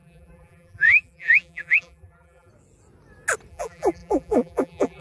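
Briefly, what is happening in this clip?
Indian ringneck parakeet calling. Three short rising chirps come first.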